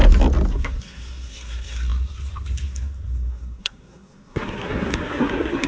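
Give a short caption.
Water sounds around a fishing kayak.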